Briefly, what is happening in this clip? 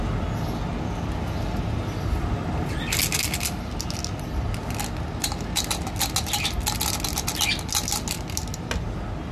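Plastic candy packaging crackling and clicking as a small can-shaped GEMS container is handled and opened.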